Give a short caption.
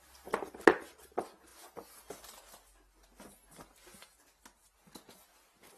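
Scattered sharp clicks and knocks of gear being handled: a drain inspection camera's cable reel being worked and packed into its hard carrying case.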